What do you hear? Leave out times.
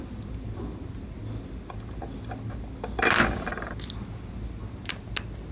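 Small hard-plastic novelty containers being handled and pulled open by hand: scattered clicks and taps.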